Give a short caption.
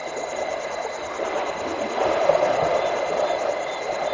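Water swishing and splashing as a herd of African elephants wades and swims through a river.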